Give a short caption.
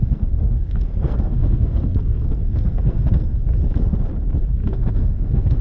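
Wind buffeting the microphone of a camera on a road bike riding at speed: a loud, steady low rush with constant small gusts.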